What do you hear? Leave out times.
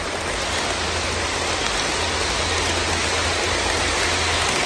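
HO scale model passenger trains rolling along the track: a steady hiss of metal wheels on the rails with a low motor hum underneath.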